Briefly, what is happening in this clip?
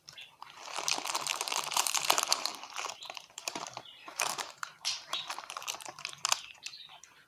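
Plastic wrapper of a packaged chocolate cake crinkling and tearing as it is opened and the cake slices are pulled out. The crinkling is dense for most of the time.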